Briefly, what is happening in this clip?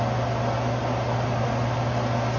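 Steady hum of a fan motor with a low drone.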